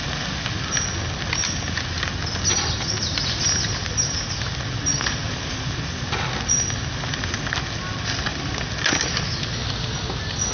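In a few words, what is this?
spoon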